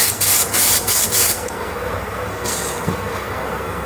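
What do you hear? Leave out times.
Airbrush spraying paint in short hissing bursts: a first cluster of about a dozen, a pause.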